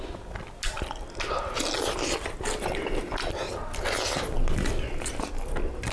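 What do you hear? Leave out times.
Close-miked chewing of buffalo meat and rice, with many wet clicks from the mouth, and fingers working rice through gravy on a steel plate.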